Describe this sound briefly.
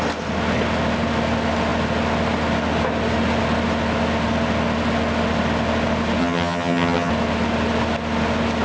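1989 Finn-Power TP 3015 CNC turret punch press running under power: a steady machine hum with a few faint clicks.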